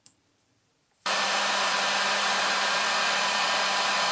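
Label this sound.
heat gun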